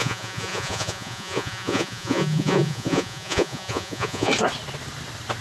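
Knife cutting soft rolled chickpea-flour cracker dough on a mat, and hands handling the cut pieces: scattered soft clicks and taps, the loudest about four and a half seconds in.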